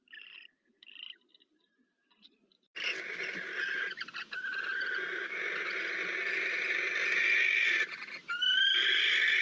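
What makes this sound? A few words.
barn owl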